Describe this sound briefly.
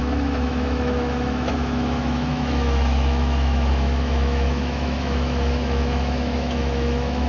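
Skid steer engine running steadily, heard from the operator's seat in the cab, with scattered clicks and rattles from the machine as it works.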